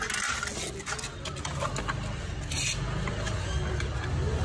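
A few small clicks and scrapes of metal parts being handled, over a low hum that grows louder toward the end.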